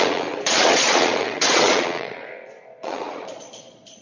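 Gunshots from a Ruger SP-101 .357 Magnum revolver, echoing in an indoor range: two loud shots about a second apart, then a quieter bang about three seconds in.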